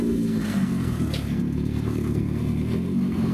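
Jon boat's outboard motor running under way, pushing the boat along. Its engine note shifts about half a second in and again about two and a half seconds in.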